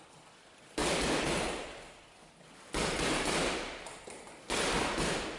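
Gloved punches landing on a Ringside heavy punching bag: three hard hits about two seconds apart, each a sudden loud smack that fades away over a second or more.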